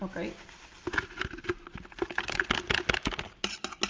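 A plastic seasoning packet crinkling as it is emptied into the stainless steel inner pot of an electric pressure cooker, then a spoon clicking and scraping against the steel as the sauce is stirred, in quick repeated strikes.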